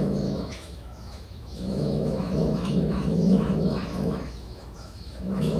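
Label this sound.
cat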